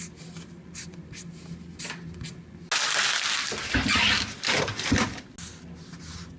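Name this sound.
marker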